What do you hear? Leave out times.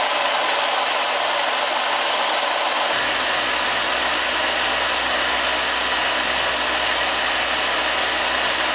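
Eight 12 V 775-size DC motors running together through a 3D-printed ABS reduction gearbox, a steady whirring whine as it lifts a 10 kg load.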